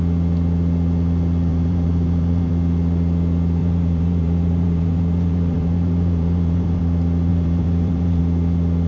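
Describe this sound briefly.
Steady drone of a turboprop airliner's propellers and engines at cruise, heard inside the passenger cabin: a constant deep hum with a few low tones stacked over a rush of airflow noise, unchanging throughout.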